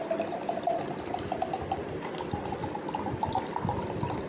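Water pouring from a plastic bottle into a glass jar, the pitch of the filling jar rising steadily as it fills.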